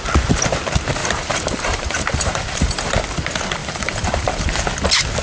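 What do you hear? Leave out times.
Hoofbeats of a saddled Paint mare moving around a dirt round pen: a steady rhythm of soft thuds on the loose footing.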